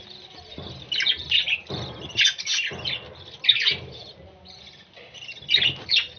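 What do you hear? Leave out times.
Budgerigars chirping in quick runs of short, high calls.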